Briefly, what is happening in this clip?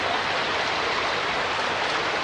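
A shallow stream running over rocks.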